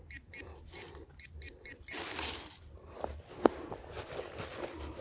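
Metal detector sounding a rapid series of short beeps, about four a second, over a buried metal target, stopping about two seconds in. Then rustling and scraping in the soil as the target is dug out, with one sharp click.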